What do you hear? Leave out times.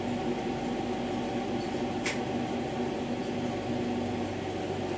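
Steady mechanical hum over a hiss from a running glassworking bench torch and the studio equipment around it.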